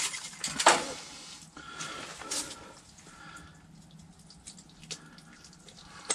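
Wet handling sounds of a freshly caught burbot, with water drips and squelches and a few sharp knocks, the loudest about half a second in.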